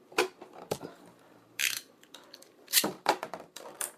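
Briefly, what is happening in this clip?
Spinning Beyblade tops clicking and knocking against the plastic stadium, each other and a small plastic ball. Scattered sharp clicks.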